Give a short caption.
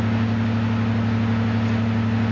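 A Class 55 Deltic diesel locomotive's twin Napier Deltic two-stroke engines work under power as it pulls its train away, a deep, loud, steady engine note.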